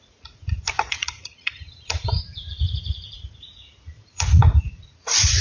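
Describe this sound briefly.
FM radio receiver being tuned across the band: short fragments of station audio broken by clicks and gaps.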